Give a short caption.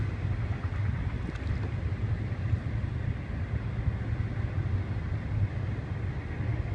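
Low, steady rumble of wind buffeting the microphone.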